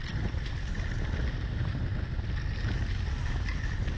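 Wind buffeting the microphone and water rushing past the hulls of a small sailing catamaran under way, a steady loud rumble with splashing hiss.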